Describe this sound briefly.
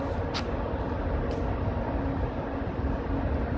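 A train approaching from a distance, heard as a low, steady rumble.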